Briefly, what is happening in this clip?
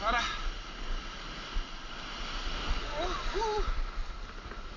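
Breaking whitewater surf rushing around a stand-up paddleboard, heard close on an action camera with wind on the microphone.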